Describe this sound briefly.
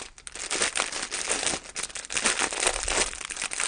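Clear plastic bag crinkling in a dense run of sharp crackles as hands pull it open and off a long strip of packaged diamond painting drills.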